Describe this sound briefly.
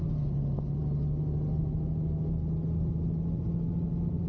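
Honda Gold Wing DCT's flat-six engine running under way.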